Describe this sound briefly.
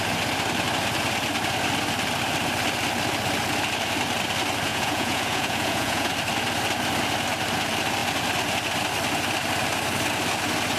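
Small compact tractor's engine running steadily while it drives a front-mounted reaper through standing wheat.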